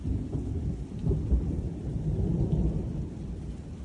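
A peal of thunder rumbles low and loud. It comes in suddenly just after the start, is loudest about one and a half seconds in, then fades over the next couple of seconds, over steady rain.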